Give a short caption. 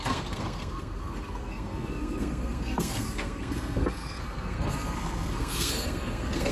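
Side-loading garbage truck running close by, its engine note rising and falling several times.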